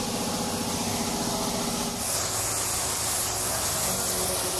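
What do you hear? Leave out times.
Pressure washer running: its motor-driven pump hums steadily.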